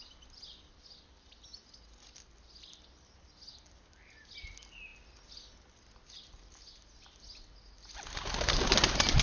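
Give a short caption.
European goldfinches twittering in short, high chirps throughout.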